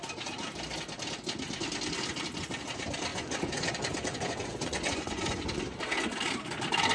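Ghost Rider wooden roller coaster train rattling on its track, a dense, fast steady clatter.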